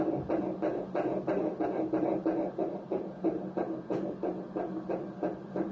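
Fetal heartbeat heard through a Doppler ultrasound machine: very fast, even pulses, nearly three a second, a heart rate in the 160s that the doctor calls normal.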